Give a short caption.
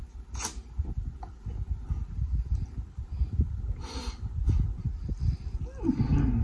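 Close-miked eating of saucy spicy noodles: wet chewing and mouth sounds, with a few short sharp slurps.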